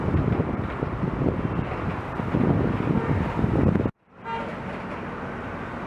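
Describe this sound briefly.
Road traffic noise: motorcycle and truck engines running around a roadside checkpoint, with voices mixed in. It comes in several segments separated by brief drops to silence.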